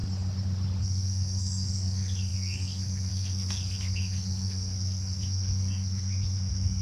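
Steady high-pitched insect chorus from the shoreline woods, starting about half a second in, over a low steady hum, with a few faint short chirps.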